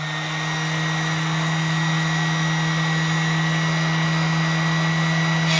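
Small bench-top power saw running with a steady hum while its blade cuts through brass tubing. A short high scraping cut comes at the start and another near the end.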